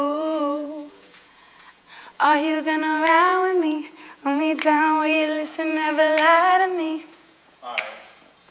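A woman singing unaccompanied, a few long sung phrases with held, wavering notes and short pauses between them. A brief, softer voice sound comes near the end.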